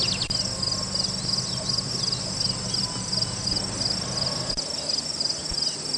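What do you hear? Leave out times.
Summer woodland ambience: a steady, fast-pulsing chorus of insects such as crickets or katydids, with a bird singing short phrases a few times.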